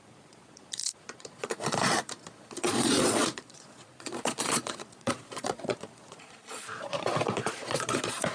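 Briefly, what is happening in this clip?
A cardboard shipping box being opened by hand, with short tearing and scraping sounds coming in scattered bursts.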